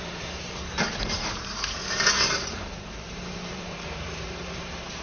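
Toyota Tacoma's 4.0 V6 engine running at low speed as the truck crawls over a rough dirt trail. There is a sharp knock about half a second in and a short rushing noise about one and a half seconds in.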